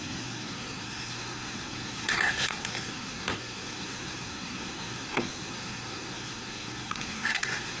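An agama lizard's claws clicking and scrabbling on the hard surface of a bathtub: a short run of taps about two seconds in, two single sharp clicks after it, and another short run near the end, over a steady low hum.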